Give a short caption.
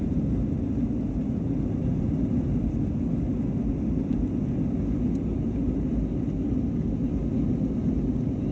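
Steady low rumble of a jet airliner climbing after take-off, engine and airflow noise heard from inside the cabin.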